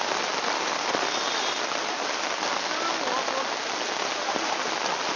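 Rain falling steadily, a dense, even hiss with no let-up. Faint voices can be heard under it around the middle.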